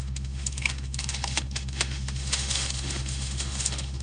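Steady low hum inside a car, with scattered light clicks and crinkling rustles from cups and containers being handled.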